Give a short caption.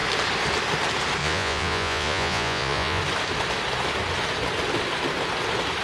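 HO-scale model trains rolling on Roco Geoline track, a steady rattling hiss of wheels and motors.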